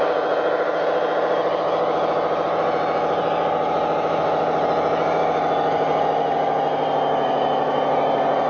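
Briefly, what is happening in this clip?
Large RC model truck's engine sound.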